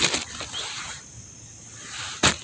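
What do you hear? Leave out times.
Small wood cooking fire crackling, with scattered sharp pops, a few of them louder, and a soft rushing hiss that swells and fades several times.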